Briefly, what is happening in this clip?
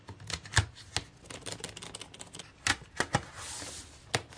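Irregular clicks, taps and light knocks of a MacBook Air being put back together by hand: the battery, the aluminium bottom cover and a clear plastic snap-on shell handled and pressed into place.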